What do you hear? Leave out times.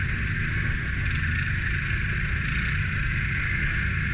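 Can-Am quad ATV engine running steadily as the machine rides along at an even pace, heard on board, with a steady hiss over it.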